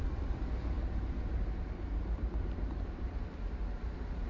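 Steady low rumble of a Lancia Thema 8.32 on the move, heard from inside the cabin: road, wind and engine noise with no clear rise or fall in pitch.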